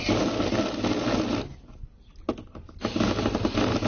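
Power drill backing a screw out of wood, its motor running for about a second and a half, stopping, then starting again about three seconds in.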